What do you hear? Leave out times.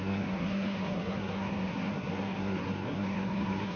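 Outrigger boat's (bangka's) engine running steadily under way, a constant, unchanging drone.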